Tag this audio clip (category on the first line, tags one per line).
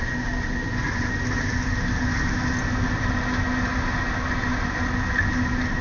Soundscapes > Nature
alice-holt-forest
artistic-intervention
Dendrophone
field-recording
modified-soundscape
natural-soundscape
phenological-recording
raspberry-pi
sound-installation
soundscape
weather-data